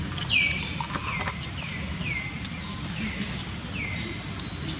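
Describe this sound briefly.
Many short, high animal chirps, each falling in pitch, come irregularly over a steady low background hum, with a few sharp clicks.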